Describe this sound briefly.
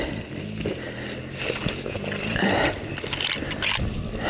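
Loose dirt, gravel and dry twigs scraping and crunching under gloved hands and boots as someone scrambles up a steep dirt bank on all fours.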